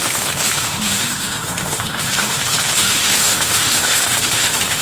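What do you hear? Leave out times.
Garden hose spraying water that splashes over a person's body and onto the ground, a steady hiss of spray and spatter.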